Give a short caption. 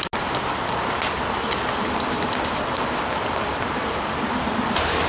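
Wood campfire crackling with sharp pops.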